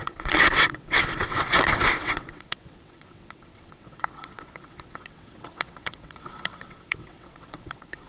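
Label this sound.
camera housing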